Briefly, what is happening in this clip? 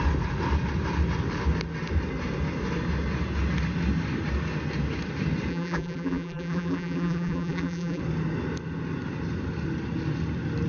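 Norfolk Southern intermodal freight cars rolling past at speed: a steady rumble and rattle of steel wheels on rail, with a few sharp clacks.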